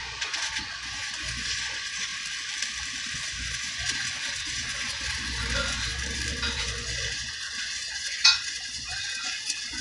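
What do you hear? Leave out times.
Electric arc welding on a steel structure: a steady, fizzing crackle from the arc.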